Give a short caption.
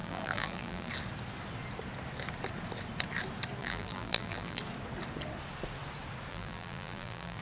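Close-up mouth sounds of someone chewing crisp deep-fried tarantula.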